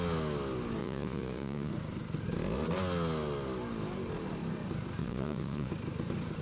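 Trial motorcycle engine blipped hard twice, about three seconds apart, the revs falling away after each blip.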